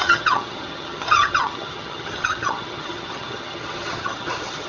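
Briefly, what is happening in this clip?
A Shih Tzu whimpering.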